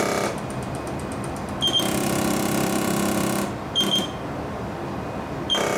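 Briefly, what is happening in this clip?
Pneumatic robot arm's air valves and actuators working as the arm moves a heavy weight at its tip.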